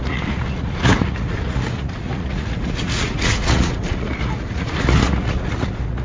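Rustling and soft handling knocks inside a tent, in short bursts about a second in, twice between three and four seconds, and loudest just past five seconds, over a low steady rumble.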